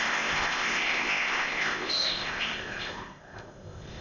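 Audience applauding, the clapping dying away about three seconds in.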